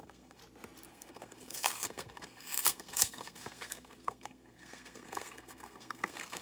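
Cardboard trading-card hanger box being pried and torn open by hand: scattered crinkling and tearing in short bursts. The box is hard to get into.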